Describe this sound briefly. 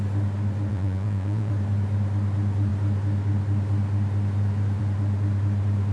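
Steady low electrical hum, a deep drone with a few higher overtones over a faint hiss, unchanging throughout, with a few faint clicks.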